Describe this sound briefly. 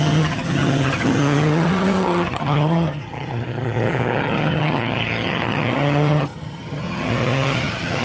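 Rally car engines driven hard on a snowy stage, revving up and dropping back again and again through gear changes and lifts.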